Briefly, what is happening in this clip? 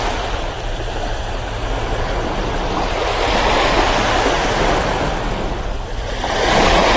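Surf washing onto a beach.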